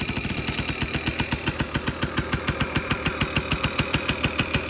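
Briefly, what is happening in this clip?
Yamaha QT50 moped's small single-cylinder two-stroke engine idling just after a cold start, a fast, even string of exhaust beats.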